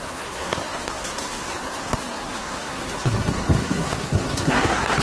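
Steady rain pattering, with scattered single drops ticking. A low rumble joins about three seconds in, and the rain hiss grows louder near the end.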